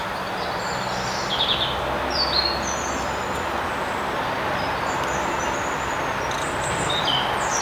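Small birds giving short, scattered chirps over a steady rumble of outdoor background noise.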